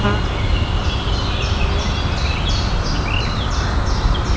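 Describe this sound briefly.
Spring woodland birdsong: several small birds singing at once, with rapid trills and chirps that go on without a break, over a low steady background rumble.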